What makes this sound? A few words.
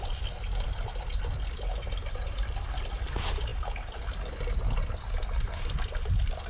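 water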